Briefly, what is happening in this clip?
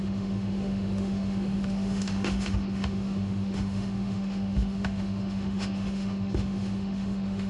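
A steady electric motor hum, as from a kitchen fan or appliance, with a few sharp taps and knocks at irregular intervals.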